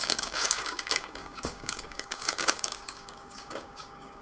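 Foil wrapper of a Pokémon TCG booster pack crinkling as it is rubbed and opened. A dense run of crackles thins out after about three seconds.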